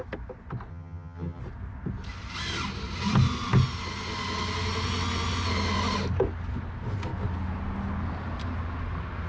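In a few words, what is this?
drill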